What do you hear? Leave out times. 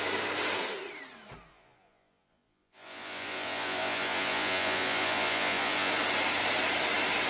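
Hair dryer blowing at its maximum power.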